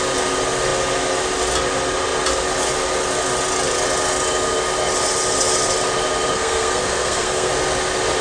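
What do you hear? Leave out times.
Metal-spinning machine forming an aluminium pot, its rollers pressing the spinning blank against the mandrel: steady machine noise with a constant hum and a higher whine.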